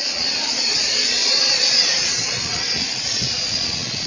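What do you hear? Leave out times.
Small drone's electric motors running.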